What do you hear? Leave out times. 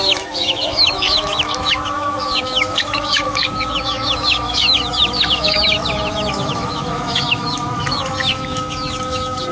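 A flock of young chickens cheeping and clucking, with many quick high chirps overlapping.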